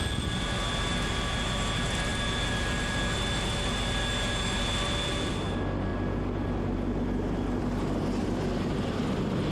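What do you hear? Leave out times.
CH-53K King Stallion heavy-lift helicopter running: steady rotor and turboshaft engine noise with a high, even turbine whine.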